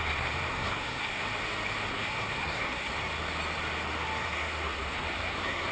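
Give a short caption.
A standing-wave surf simulator, with water pumped up its padded slope in a steady, even rush and a low drone underneath.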